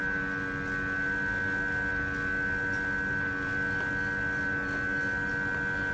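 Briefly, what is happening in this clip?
Hot air rework station running over a MOSFET on a laptop motherboard during soldering.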